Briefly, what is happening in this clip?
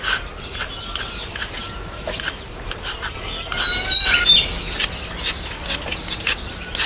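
Tap water pouring onto sweet potatoes and a concrete basin as they are washed by hand.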